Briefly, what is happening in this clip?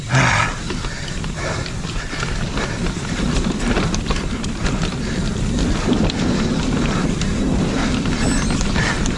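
Mountain bike descending a dirt trail at speed: tyres rolling and the bike rattling over rough ground, wind buffeting the camera microphone, and the rider's heavy panting breathing.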